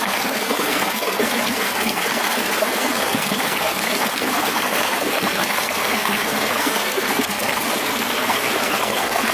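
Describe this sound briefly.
Water rushing steadily down a narrow channel and splashing around a small homemade water turbine set in the flow.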